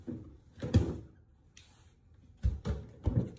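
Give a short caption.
Items being handled at a refrigerator: irregular clunks, knocks and rustling.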